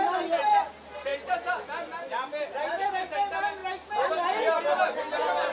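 Several voices talking and calling out over one another, with no single clear speaker.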